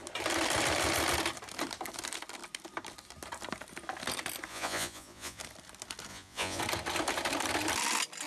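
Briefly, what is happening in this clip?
Electric household sewing machine stitching clear PVC plastic sheet, running in several short bursts that stop and start.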